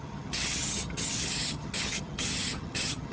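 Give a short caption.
An aerosol can of 3M Super 77 spray adhesive hissing in short bursts.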